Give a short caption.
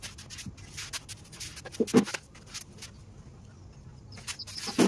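Hand saw cutting a wooden board in runs of back-and-forth strokes, with scattered knocks and clatter of wood being handled between the runs.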